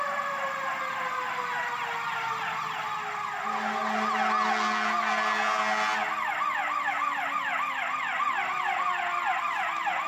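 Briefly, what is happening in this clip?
Emergency vehicle sirens approach and grow steadily louder.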